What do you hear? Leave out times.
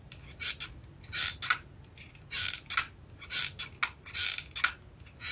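Hot glue gun being squeezed again and again.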